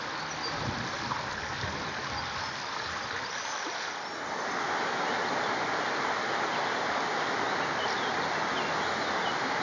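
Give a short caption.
Steady rush of a shallow river flowing over riffles.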